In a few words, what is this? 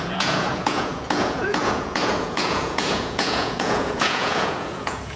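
hammer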